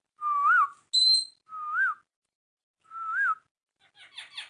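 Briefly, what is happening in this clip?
Indian ringneck parrots whistling and chattering: a few short whistles that glide up in pitch.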